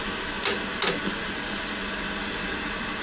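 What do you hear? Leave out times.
Old CRT television with no station tuned, hissing with static from its speaker over the steady high-pitched whine of its line-output transformer.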